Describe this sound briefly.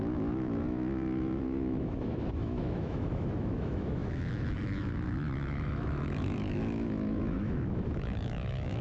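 Motocross dirt bike engine revving hard, heard from on the bike, its pitch climbing and dropping again and again as the throttle is worked through the gears over the jumps.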